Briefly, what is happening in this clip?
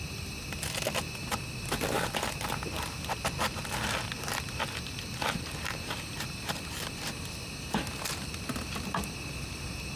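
Scattered small clicks and knocks of things being handled.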